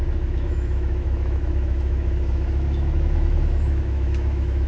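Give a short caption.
Bus engine and running gear heard from inside the passenger saloon.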